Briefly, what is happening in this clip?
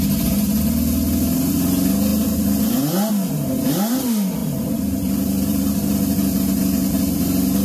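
Turbocharged Honda CB750 SOHC inline-four engine idling and revved in short, sharp throttle blips, mostly in pairs.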